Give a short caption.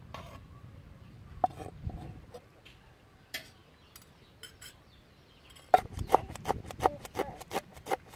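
Kitchen knife chopping on a wooden cutting board.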